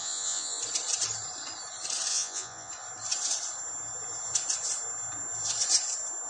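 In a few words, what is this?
knife cutting onion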